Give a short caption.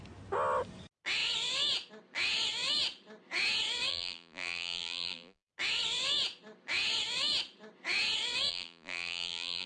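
A run of different animal calls cut together. First come two deep roars.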